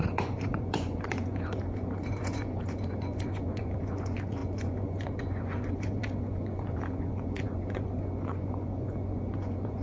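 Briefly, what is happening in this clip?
A cat eating, with a few scattered crunches and clicks over a steady low hum.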